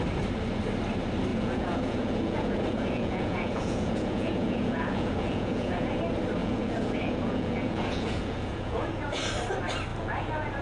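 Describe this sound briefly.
Mizushima Rinkai Railway MRT300 diesel railcar running along the line, a steady engine and running noise with irregular sharp clicks from the wheels.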